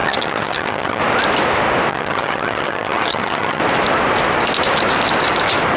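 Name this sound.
quail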